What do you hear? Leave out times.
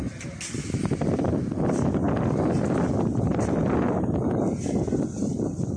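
Wind buffeting the phone's microphone.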